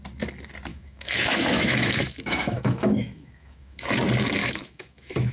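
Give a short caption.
Hot grape molasses (pekmez) being ladled up and poured back into a large metal pan, over and over.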